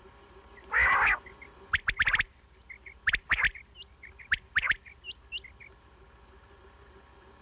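Recorded common quail (batair) calling: a loud harsh note about half a second in, then quick groups of two or three sharp notes with softer short chirps between, falling quiet for the last few seconds.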